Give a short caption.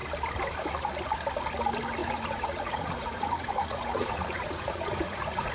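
Water trickling and splashing steadily down the face of a textured stone wall fountain onto pebbles and a slatted grate.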